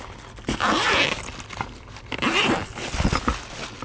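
Zipper on the Hot Logic Mini's fabric carry case being pulled open around the lid in several rasping strokes, with the insulated case rustling as it is handled.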